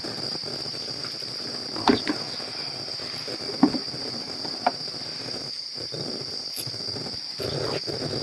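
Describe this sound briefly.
Crickets chirping in a steady, unbroken high trill.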